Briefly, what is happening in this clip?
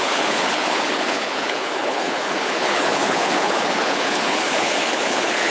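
Ocean surf breaking and washing up on the shore: a steady rushing noise.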